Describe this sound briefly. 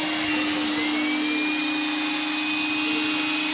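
Handheld corded electric air pump running steadily to inflate an inflatable rubber boat's air tube.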